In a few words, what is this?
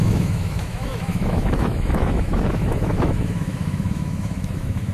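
motorcycle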